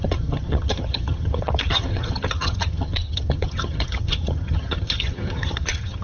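Close-miked chewing of a soft chilled filled bread (ice bread): a dense run of small wet mouth clicks as it is chewed, over a steady low hum.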